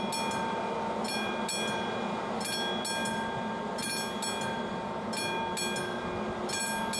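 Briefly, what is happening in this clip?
Level-crossing warning bell.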